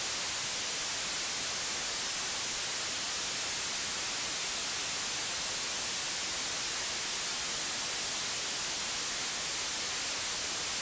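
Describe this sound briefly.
Loud, steady static hiss that does not change: the recording's audio has dropped out into noise instead of sound.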